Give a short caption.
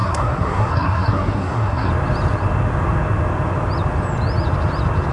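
Airbus A340-642's four Rolls-Royce Trent 556 turbofans on final approach: a steady low rumble that slowly grows louder.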